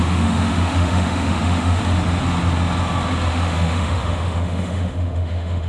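Engine of a small tracked rice-field tractor running steadily as the tractor drives along, a constant low hum that grows a little quieter near the end.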